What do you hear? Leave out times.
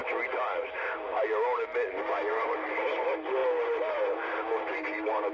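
Radio chatter from other stations coming through a Magnum S-9 radio's speaker: thin, band-limited voices talking over one another, too garbled to make out.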